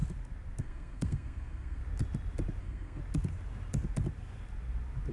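Computer keyboard being typed on: about a dozen separate key clicks at an uneven pace, over a low steady hum.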